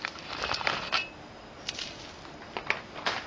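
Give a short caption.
Crushed biscuit crumbs rustling and crunching as a metal spoon pushes them around a metal pie pan, with light clicks of the spoon against the pan.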